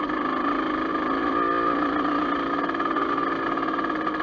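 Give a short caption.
Dirt bike engine running at a fairly steady pitch under way, with only small rises and falls.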